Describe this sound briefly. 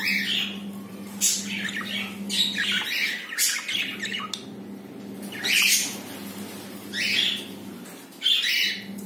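Budgies chattering: a continuous run of short, sharp chirps and squawks. A steady low hum lies underneath.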